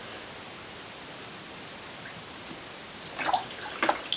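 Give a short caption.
A cat's paw dabbing and splashing in a plastic tub of water holding live fish: a single click.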